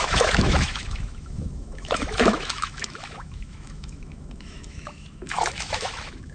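Hooked barracuda thrashing and splashing at the water's surface as it fights the line, in three separate splashes about a second each.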